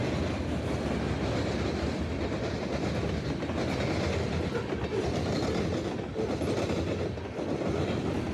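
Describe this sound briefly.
Freight cars of a mixed freight train rolling past close by: a loud, steady rumble of steel wheels on rail, with repeated clickety-clack from the wheels.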